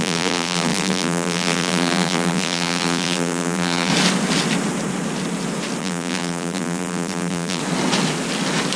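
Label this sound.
plastic wrap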